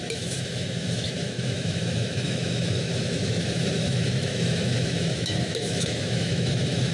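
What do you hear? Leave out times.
Kitchen chimney exhaust fan running with a steady whir over a low hum, with a few sharp clinks of a serving spoon against a plate.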